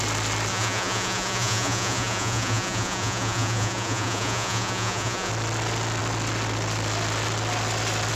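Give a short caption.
Old tractor engine running steadily, heard close up from the driver's seat.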